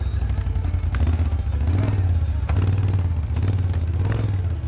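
ATV engine revving up and down under load as the quad crawls through deep snow over branches.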